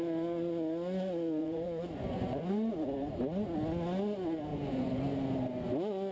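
1992 Honda CR125's single-cylinder 125cc two-stroke engine under race throttle, heard from on the bike. Its pitch holds high, drops off about two seconds in and again from about three and a half to five and a half seconds in, then climbs back up and holds.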